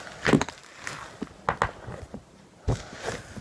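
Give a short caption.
Thick glitter slime being stirred in a plastic bowl: irregular sticky clicks and knocks of the spoon or spatula against the bowl.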